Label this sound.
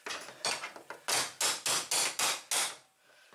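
metal tapping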